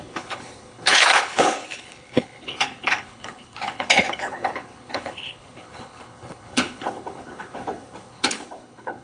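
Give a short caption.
Irregular small clicks and clinks of steel needle-nose pliers against a plastic wiring connector as the stock horn's plug is pried loose.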